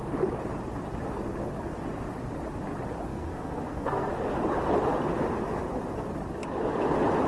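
Steady wind and sea noise: wind on the microphone and waves washing against the breakwater, swelling twice.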